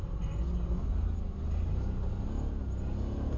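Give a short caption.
Toyota 1UZ V8 swapped into a Nissan 240SX, heard from inside the cabin, revving up and dropping back again and again through a drift run, over a heavy rumble.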